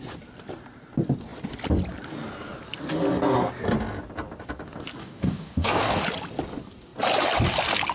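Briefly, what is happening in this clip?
Hooked pike thrashing at the water's surface beside a boat while being played on a spinning rod.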